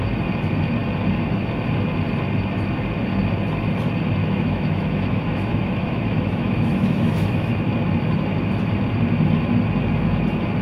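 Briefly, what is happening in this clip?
Fidget spinner whirring on a tabletop, its centre ball bearing making a steady rumbling whir as it keeps spinning.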